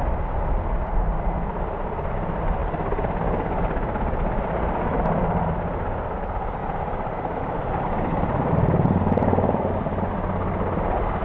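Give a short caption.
NH90 military helicopter running steadily as it hovers and manoeuvres low.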